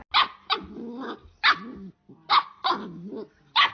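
A puppy barking repeatedly while playing with a toy: about six sharp yaps, each running into a short wavering growl.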